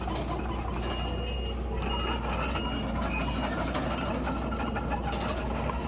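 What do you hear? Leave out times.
Diesel engines of a bulldozer and dump trucks running steadily at an earthmoving site.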